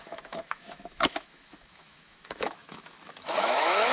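A few sharp handling clicks as the tether cord is connected to a Toro battery chainsaw, then near the end the chainsaw's electric motor starts and the chain spins up, rising in pitch and loud.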